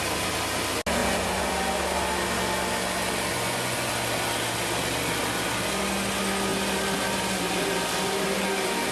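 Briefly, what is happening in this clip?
BMW E39 M5's S62 V8 idling steadily.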